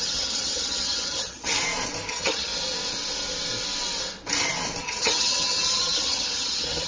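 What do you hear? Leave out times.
Cotton puja-batti wick-making machine running.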